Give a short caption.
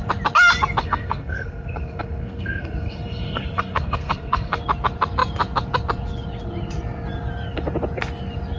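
Red junglefowl rooster calling.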